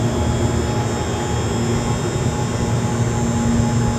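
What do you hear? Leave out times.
Steady low electrical hum over a faint even hiss.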